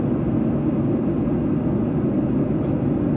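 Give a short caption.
Jet airliner in cruise heard from inside the cabin: an even, steady low rumble of engines and airflow with no changes.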